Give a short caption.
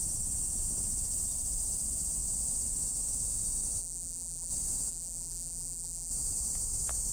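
Steady, high-pitched insect chorus that holds unchanged, over a low rumble, with a few faint ticks.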